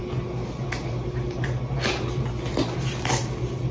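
Small cardboard palette box being worked open and torn by hand: a few sharp clicks and short tearing rustles, mostly in the second half, over a steady low hum.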